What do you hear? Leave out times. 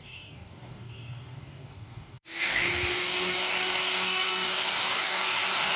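DeWalt angle grinder with a thin cutting disc running and cutting into the edge of a plastic CPVC rain gutter.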